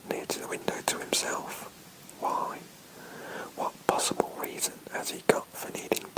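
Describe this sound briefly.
A man whispering, reading aloud in phrases with short pauses between them.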